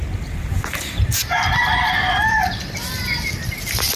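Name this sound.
rooster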